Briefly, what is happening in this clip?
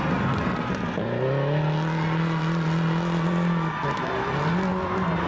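Subaru Impreza rally car's turbocharged flat-four engine held at high revs as the car slides through a loose dirt corner.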